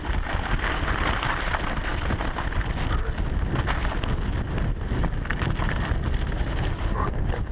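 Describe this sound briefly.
Wind rushing over the microphone of a camera on a fast-moving mountain bike, over a steady rumble of tyres on a wet dirt trail, with frequent short knocks and rattles from bumps.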